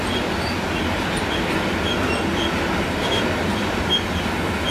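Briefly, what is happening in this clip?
Freight train of covered hopper wagons rolling past steadily: a continuous rumble and rattle of wheels on the rails.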